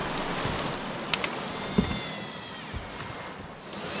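Cordless drill whining briefly near the end as it drives a screw into the plywood deck, over a steady hiss of wind. A couple of knocks on the deck come earlier.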